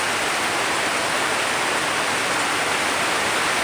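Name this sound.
hiss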